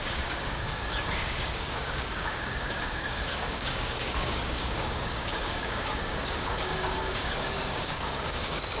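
Steam locomotive working at a distance: a steady low rumble with scattered clanks and knocks, and a few birds calling.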